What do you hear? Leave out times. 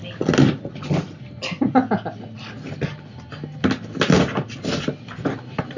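Boston Terrier tearing into a cardboard box: irregular rips, crunches and thumps of cardboard as she bites and shakes it.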